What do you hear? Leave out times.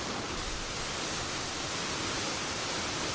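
Steady, loud rush of a cascading waterfall.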